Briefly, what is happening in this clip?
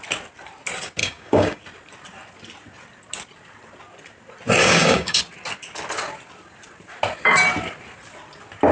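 Close-up eating sounds of people eating rice and curry with their hands: chewing, lip smacks and fingers squishing rice on the plates. Short louder noises are scattered through.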